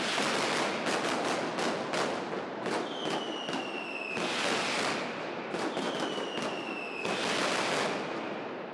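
Mascletà firecracker barrage: a dense, rapid, continuous volley of loud firecracker bangs in rolling salvos. A high whistle, falling slightly in pitch, sounds three times over the bangs, the last near the end.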